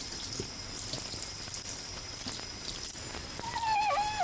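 A cat meows once near the end, a single call of about a second that dips in pitch at its close. Before it, faint drips and small clicks of water.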